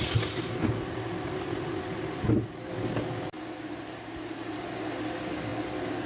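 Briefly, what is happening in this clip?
Angle grinder switched off, its whine dropping quickly as the disc winds down, over a steady machine hum that runs on with a slow falling glide later.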